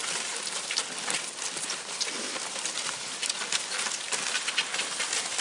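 Cross-country skis and poles on packed snow: irregular crisp clicks and crunches of pole plants and strides over a faint hiss.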